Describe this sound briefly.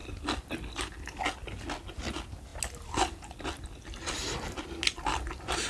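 Close-miked eating sounds: a person chewing raw cucumber and beef foot.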